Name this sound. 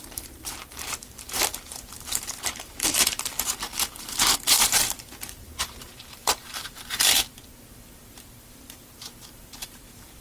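plastic bag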